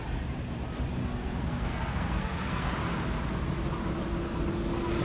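Wind rumbling on the microphone over a broad background hiss, with a steady low hum joining about three and a half seconds in.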